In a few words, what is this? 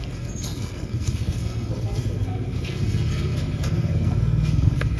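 cleaver chopping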